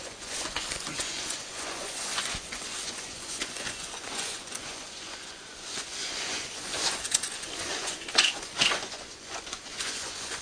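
A caver climbing out of a narrow rock shaft: uneven scuffing, scraping and rustling of clothing, gloves and gear against rock, moss and dry leaves, with sharper knocks about six and a half to eight and a half seconds in.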